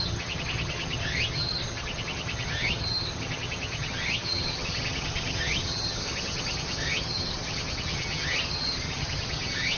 Woody House, 南投縣埔里鎮桃米里 - Bird calls
Bird calls
Binaural recordings
Sony PCM D100+ Soundman OKM II
Nantou County, Taiwan, 26 August 2015, 15:28